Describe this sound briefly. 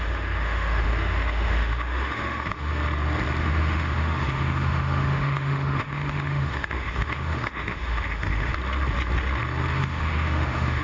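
Speedboat's outboard motor running at speed, heard up close at the transom, with water rushing and spraying off the hull. The engine pitch wavers and rises and falls several times as the boat crosses the chop.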